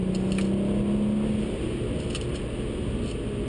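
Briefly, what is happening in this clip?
BMW 135i's turbocharged N55 inline-six driving hard, heard from inside the cabin over steady tyre and road noise.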